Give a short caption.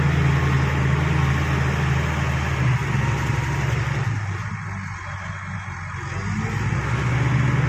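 Shantui SD16 crawler bulldozer's diesel engine running under load while it pushes wet soil, a steady low engine note.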